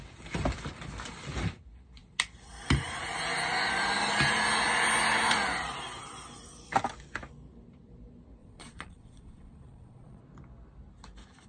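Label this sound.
heat gun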